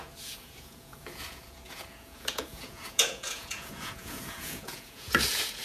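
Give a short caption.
A kitchen utensil scraping and clinking against a dish.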